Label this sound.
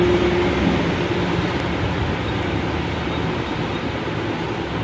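mechanical hum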